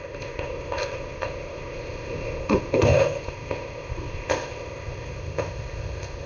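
The small wooden doors of a 1912 Victor XVI phonograph cabinet being shut: two knocks close together about halfway through, then a lighter knock a second and a half later. Light clicks and creaks of the cabinet and its brass hardware come before the knocks.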